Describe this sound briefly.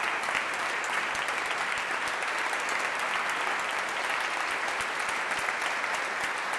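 Audience applauding: many hands clapping together.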